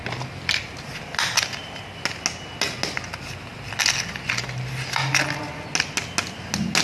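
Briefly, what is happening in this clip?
Foil wrappers of chocolate surprise eggs crinkling and crackling as hands handle and turn the eggs, in many sharp, irregular crackles.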